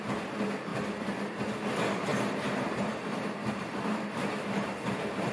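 ANYmal B quadruped robot's electric leg actuators running as it steps in place, giving a steady hum under continuous mechanical noise.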